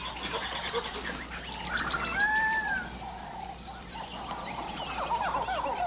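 Wild animal calls in tropical forest: a rapid high clicking trill, then a clear arched call rising and falling, and a flurry of short falling calls near the end.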